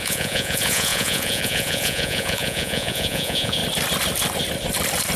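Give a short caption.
An engine running steadily, with a few short clicks over it.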